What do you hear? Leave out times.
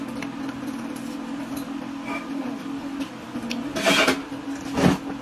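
A person biting and chewing a crisp fruit close to the microphone.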